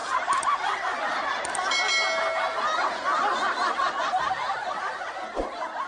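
Canned audience laughter, many people laughing together, fading out at the end. Two sharp clicks come about half a second and one and a half seconds in, followed by a short ringing chime about two seconds in.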